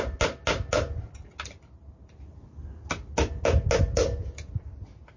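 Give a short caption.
Hammer striking a steel tool held against the rear of a BMW N47 diesel engine block. The metallic blows come in five quick runs of five to seven strikes with pauses between, plus a few single taps.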